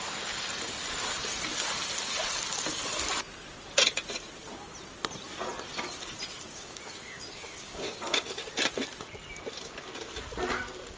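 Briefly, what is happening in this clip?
Sounds of outdoor cooking work: liquid being poured and scattered small knocks, with chickens clucking in the background.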